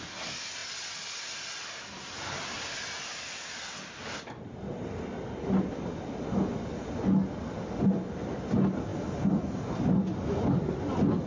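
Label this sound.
steam locomotive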